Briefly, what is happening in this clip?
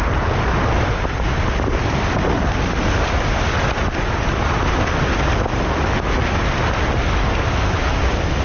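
Wind buffeting the microphone at road speed on a Yamaha FJR touring motorcycle, with engine and tyre noise underneath, steady throughout.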